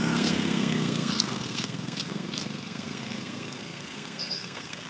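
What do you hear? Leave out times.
Motor vehicles passing close by.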